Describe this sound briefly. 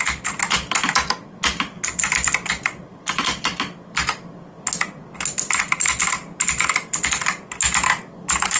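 Fast typing on an AJAZZ AK992 gasket-mounted mechanical keyboard with tactile green switches: a dense run of key clacks, broken by a few brief pauses.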